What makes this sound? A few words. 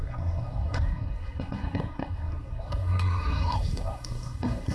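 car alarm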